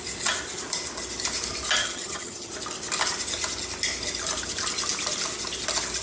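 Spoon stirring salt into warm water in a ceramic bowl to dissolve it: faint, scattered clinks and scrapes against the bowl.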